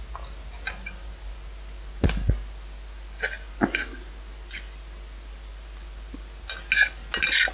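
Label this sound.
cutlery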